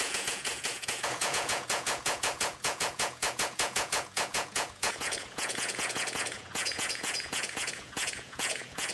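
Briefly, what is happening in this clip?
Tippmann Armory 9mm Gatling gun, an eight-barrel hand-cranked gun, firing a long unbroken string of rapid 9mm shots, its rate set by how fast the handle is turned.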